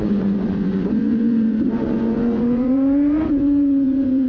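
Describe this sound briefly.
Kawasaki Z900's inline-four engine running under way, its pitch climbing and falling with the throttle and jumping in sudden steps at gear changes.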